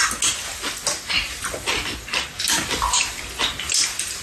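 People eating at a table: wet chewing and slurping, with scattered light clicks of chopsticks and spoons against bowls.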